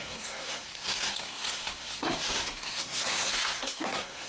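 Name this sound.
power tool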